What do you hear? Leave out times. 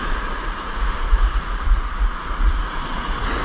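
Wind buffeting the microphone in gusts over the wash of sea surf against the rocks.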